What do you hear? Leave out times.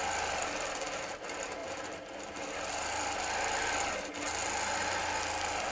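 Longarm quilting machine stitching continuously.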